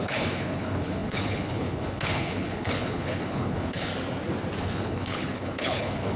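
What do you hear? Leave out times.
Blitz chess moves.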